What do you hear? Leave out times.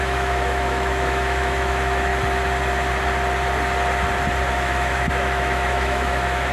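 Boatyard travel lift running steadily as it lowers a sailboat in its slings.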